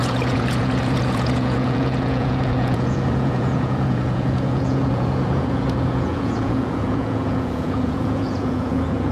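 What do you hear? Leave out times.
A motor drones steadily at one pitch in the background.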